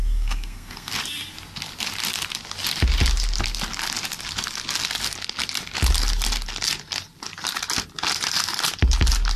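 Plastic courier mailer bag crinkling and tearing as it is handled and opened by hand, with sharp crackles throughout and a few dull thumps about three seconds apart.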